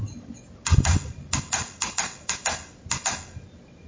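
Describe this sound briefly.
Plastic push-buttons on a Continental CD5408 car radio's front panel clicking as they are pressed, one at a time and in quick runs, to key in the radio's four-digit security code.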